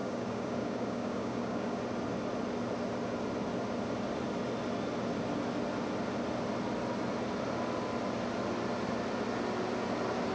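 Okamoto CNC surface grinder running with its grinding spindle on the high winding of its two-range motor, spinning at about 2700 RPM: a steady hum with a faint extra tone coming in near the end.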